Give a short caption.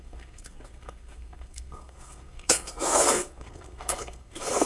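A person chewing with small wet clicks, with two loud slurps of Chinese glass noodles.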